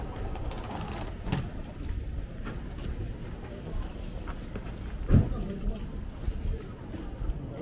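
Busy shopping-street ambience: indistinct voices of passersby over a steady low rumble, with one brief louder sound a little past halfway.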